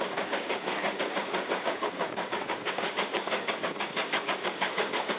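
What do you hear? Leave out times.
Steam-hauled train heard from an open carriage window: the engine chuffing and the wheels running on the rails in a steady rhythmic beat.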